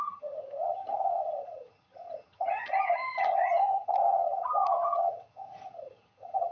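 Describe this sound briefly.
Spotted doves (tekukur) cooing, their rolling coo phrases repeated one after another with short pauses.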